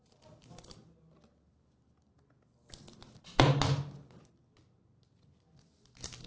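Trading cards being handled and set down on a mat, with light taps and a sharp knock about three seconds in. Near the end comes the crinkle and tear of a foil card-pack wrapper being ripped open.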